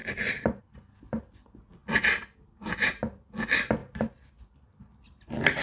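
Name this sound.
knife cutting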